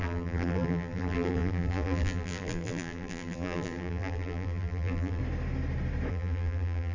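Automated side-loader recycling truck's arm gripping, lifting and tipping a wheeled recycling cart into the hopper: clanks and knocks from the arm and cart, then a spell of recyclables clattering in about two and a half to three and a half seconds in, over the steady running of the truck's natural-gas engine.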